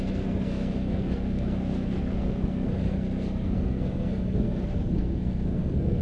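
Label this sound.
vehicle engine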